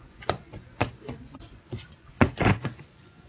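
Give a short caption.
Irregular knocks and soft thuds against a plastic tray as dough is handled and divided into balls.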